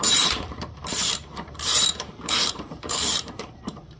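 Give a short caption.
Hand socket ratchet clicking as it turns a bolt on a motorcycle's Tokico brake caliper, undoing it to take the caliper off. It starts with a few scattered knocks and clicks of the tool being fitted.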